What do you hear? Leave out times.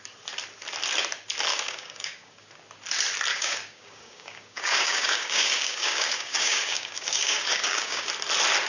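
Thin clear plastic bag crinkling and rustling as it is worked off a rifle scope by hand. It comes in bursts with short pauses.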